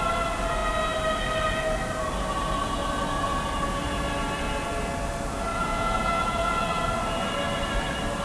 Sounds from inside the église Saint Martin